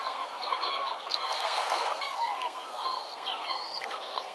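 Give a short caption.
A flock of birds calling, many short chirping calls overlapping without pause.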